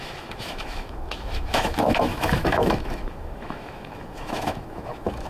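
Footsteps on snow and a long dead branch being carried and set down on the ground, with irregular knocks and scrapes. The loudest cluster comes about two seconds in and lasts roughly a second.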